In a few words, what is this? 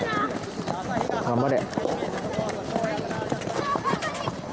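soccer game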